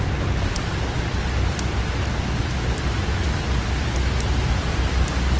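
Steady rain: an even hiss with a low rumble underneath and a few faint, scattered ticks.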